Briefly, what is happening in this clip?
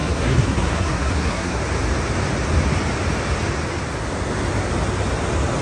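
Ocean surf washing steadily: a dense, even rush of water with a strong low rumble and no distinct breaks between waves.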